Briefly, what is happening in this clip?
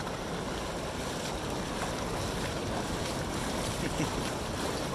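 Waves washing up a sandy beach, with wind on the microphone. A dog splashes through the shallow water.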